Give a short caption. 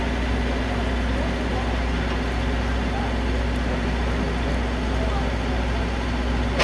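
A heavy vehicle's engine running steadily with a low, even hum.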